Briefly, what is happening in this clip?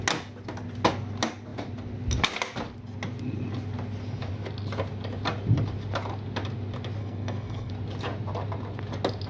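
Irregular clicks, snaps and knocks of plastic housing panels and a screwdriver as a laser printer is taken apart, over a steady low hum.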